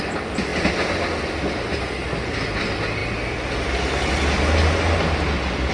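Diesel railcar running away down the line, with a low engine rumble that swells about four and a half seconds in and a few wheel clicks over the rail joints near the start.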